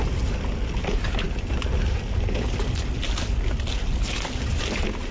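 Full-suspension mountain bike descending a steep, rough dirt drop-in: tyres crunching over stones and loose ground, with irregular sharp clicks and crackles of brush and twigs snagging and snapping against the bike, over a steady low rumble of wind and rolling noise.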